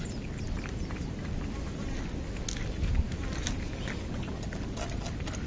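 Cats lapping milk from a bowl and eating, heard as faint, irregular small wet clicks and ticks.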